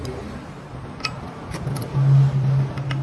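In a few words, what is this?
metal clinking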